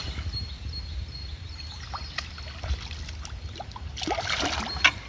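Small common carp slurping at the water surface as it feeds on floating bread: faint sucking clicks and small splashes, louder for a moment a little after three and a half seconds in.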